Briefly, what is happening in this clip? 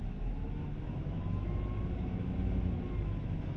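Isuzu Erga (2DG-LV290N3) city bus's four-cylinder turbo diesel heard from inside the passenger cabin, with a steady low drone.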